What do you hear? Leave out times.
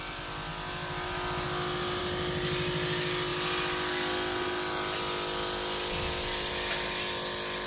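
Electric diaphragm pump of a Hymatic portable sprayer running with a steady hum.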